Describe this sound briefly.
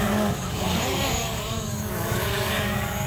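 DJI Mavic Pro quadcopter in flight: its propellers whine, several pitched tones gliding up and down together as the motors change speed.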